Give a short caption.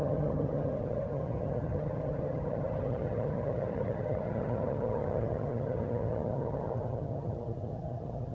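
A car driving, heard from inside the cabin: steady low road and engine noise.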